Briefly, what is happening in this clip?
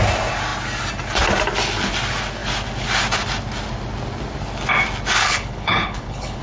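Dry rubbing and scraping on a wooden board during kitchen handling, with a few light knocks.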